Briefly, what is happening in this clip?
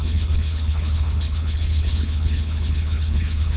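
Robinson R44 helicopter's engine and rotor noise, heard from inside the open, doors-off cockpit in flight: a loud, steady low drone with a fast, even flutter over it.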